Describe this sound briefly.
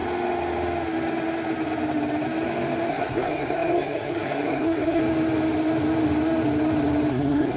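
Electric drill with a toothed core bit cutting a hole through wall plaster and into brick.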